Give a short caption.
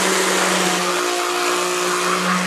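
Hand-held immersion (stick) blender running in a bowl of melted soap oils, mixing in milk powders.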